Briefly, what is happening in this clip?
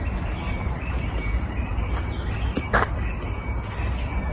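Tropical forest ambience: insects calling in steady, high, on-and-off tones over a low rumble.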